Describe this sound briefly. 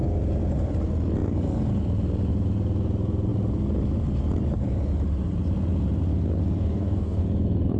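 Motorcycle engine running under way.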